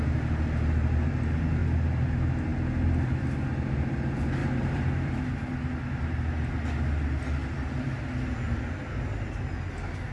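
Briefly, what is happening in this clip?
Mercedes-Benz OM936LA six-cylinder diesel of an O500U city bus with a Voith DIWA.6 automatic gearbox, heard from inside the passenger cabin while the bus drives: a steady low engine drone that swells and eases several times.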